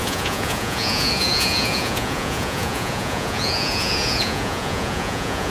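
Two long, steady high whistles, each held for about a second and spaced a couple of seconds apart, over quiet woodland background hiss, followed by a single sharp click near the end.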